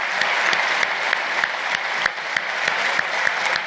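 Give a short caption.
Large audience applauding.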